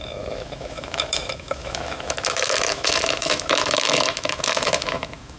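Dry flour-and-cocoa mix with chocolate chips poured from a bowl into a glass mixing bowl. It makes a rustling pour full of small clicks, lasting about three seconds from near the middle, after a light clink about one and a half seconds in.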